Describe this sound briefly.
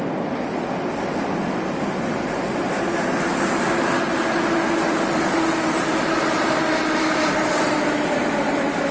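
81-717-type metro train pulling into the platform: a loud rolling rumble, with the traction motors' whine falling in pitch as it slows.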